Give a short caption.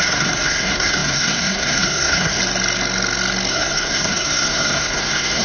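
Wood lathe running while a turning tool cuts a spinning staved wooden bowl, a steady hissing scrape over the lathe motor's hum.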